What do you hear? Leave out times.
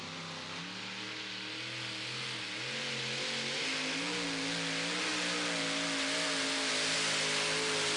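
Multi-engine modified pulling tractor with supercharged engines going to full throttle on a pull.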